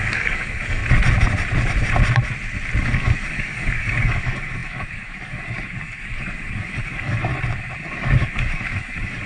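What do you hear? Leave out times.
Mountain bike riding a rough trail: wind buffeting the microphone over a rumble from the tyres and frame, with scattered knocks and rattles as the bike goes over bumps.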